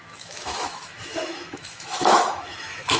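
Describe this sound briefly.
Cooked rice being stirred with a rice paddle in a rice cooker's metal inner pot: soft squishing and scraping.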